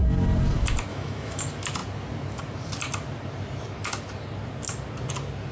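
Redragon K552 Kumara mechanical keyboard with single keys pressed one at a time: about seven sharp clacks, spaced irregularly roughly a second apart, starting about a second in.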